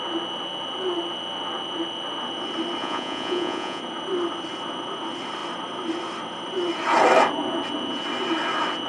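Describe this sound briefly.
Bench metal lathe running with a steady high whine while turning a small brass part held in a four-jaw chuck.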